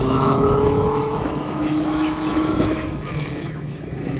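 Stock car engines at racing speed on an oval track, with two cars going by one after the other, each engine note sliding lower as it passes, and the sound easing off near the end.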